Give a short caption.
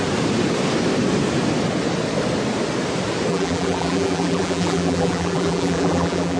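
Ocean surf: a steady rush of breaking waves that swells and eases slowly.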